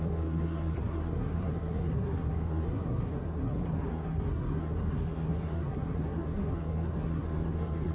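Robinson R44 helicopter's six-cylinder Lycoming piston engine and main rotor running steadily in a low hover-taxi: an even, unchanging drone.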